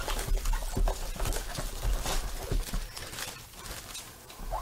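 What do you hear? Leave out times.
A cardboard trading-card blaster box being opened by hand and its wrapped card packs pulled out: continuous rustling and scraping of cardboard and pack wrappers, broken by frequent sharp clicks and crinkles.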